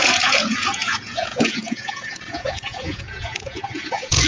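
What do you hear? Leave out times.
Crisp deep-fried spring-roll wrapper (kulit lumpia) cracking and crunching as it is broken open by hand around a soft jackfruit filling.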